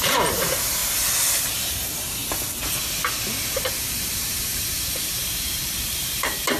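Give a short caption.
Hand work on an Isuzu truck's rear drum-brake shoes and springs.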